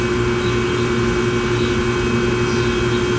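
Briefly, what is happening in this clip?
Outdoor ambience with a high, evenly pulsing insect trill.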